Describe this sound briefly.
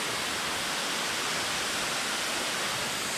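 Waterfall and the shallow rocky stream below it rushing steadily.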